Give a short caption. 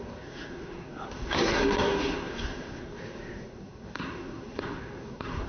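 Tennis serve struck hard, one loud crack with a short echo in a large indoor court.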